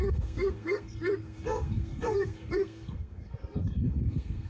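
A puppy crying in short, high whines, about two a second, which stop about three seconds in, followed by low rustling and bumping from handling.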